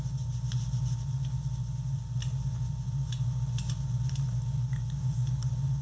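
Steady low hum, with a scattering of short sharp ticks and scratches from a felt-tip marker colouring in on a clear plastic sheet.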